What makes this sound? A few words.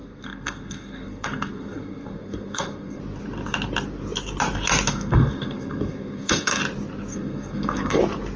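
keycaps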